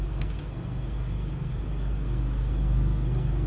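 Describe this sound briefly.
Scattered clicks of a computer keyboard and mouse.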